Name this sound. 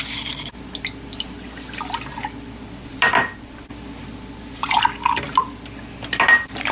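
matcha whisk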